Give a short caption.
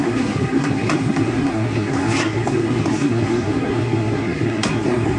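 A steel slotted spoon clinking several times against an aluminium kadai as puris are turned and lifted from hot frying oil, over a steady low rumble.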